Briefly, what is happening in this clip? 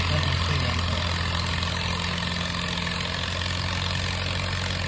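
1936 Allis-Chalmers tractor's four-cylinder engine running at a steady speed under load while it pulls a weight-transfer sled.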